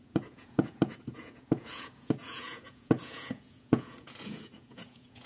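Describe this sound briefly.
A scraper tool scratching the coating off a paper scratch-off lottery ticket in many short, irregular strokes.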